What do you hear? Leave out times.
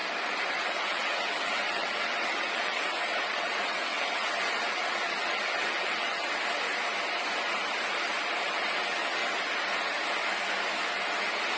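Hot oil sizzling steadily in a continuous potato-chip fryer as potato slices fry on its stainless-steel mesh conveyor, with a faint steady machine hum underneath.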